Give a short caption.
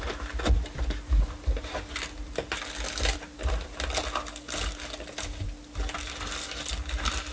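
Foil trading-card packs being handled, shuffled and stacked on a table.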